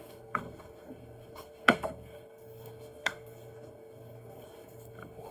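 Kitchen knife peeling a raw potato at a wooden cutting board: scattered light clicks and knocks of the blade and the potato, the loudest a sharp knock about one and a half seconds in, over a steady low hum.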